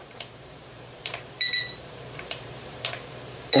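Handheld infrared thermometer beeping: a quick double beep about one and a half seconds in and another single beep near the end, short and high-pitched, with a few faint clicks between. A low steady hum runs underneath.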